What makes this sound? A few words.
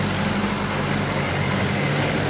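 jeep engine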